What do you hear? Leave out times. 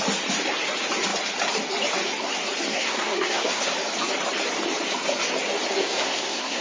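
Steady rush of running water.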